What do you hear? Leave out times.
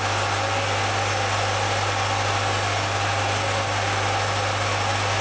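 Electric motor and belt-driven cutter spindle of a wheel-cutting setup on a Schaublin 102 lathe, running steadily with a low hum while cutting the teeth of a brass clock wheel.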